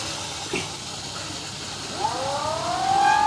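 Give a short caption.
BWD5-40 stainless steel variable-speed booster pump speeding up.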